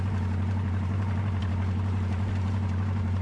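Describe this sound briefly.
Tractor's diesel engine running steadily while pulling a corn planter: an even, unchanging low drone.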